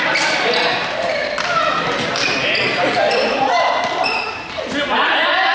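Young people's voices shouting and calling out over one another during a running ball game, in an echoing sports hall, with several sharp thuds of a ball bouncing on the floor.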